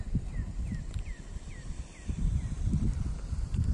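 A bird calling a quick run of short, falling whistled notes, about three a second, which stops a little over halfway through. Under it, low, uneven rumbling of wind buffeting the microphone.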